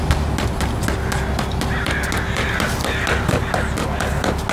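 Boxing gloves striking padded focus mitts in a rapid, even string of punches, about four smacks a second.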